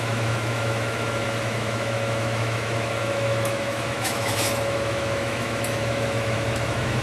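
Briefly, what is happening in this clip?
Steady low hum with a faint high whine, from a stove kept low under a pan of simmering water.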